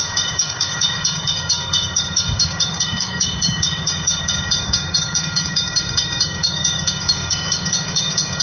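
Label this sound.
crossing bell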